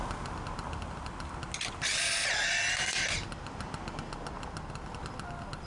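Instant camera taking a picture: a shutter click, then its motor whirs for about a second and a half as it pushes out the print, with a sharp click near the end of the whir.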